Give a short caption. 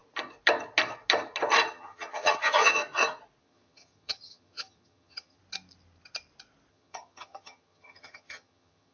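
Hand abrasion on an old knife.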